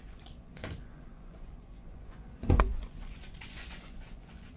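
Paper packets of Panini Megacracks trading cards being torn open and their wrappers crinkled, the rustling busiest in the second half. A sharp click comes about a second in, and a louder thump near the middle.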